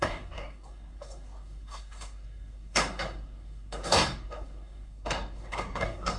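Scattered clicks and knocks of hard plastic parts being handled and fitted together, with a sharper knock about two and a half seconds in and a longer clatter shortly after, then a few quick clicks near the end.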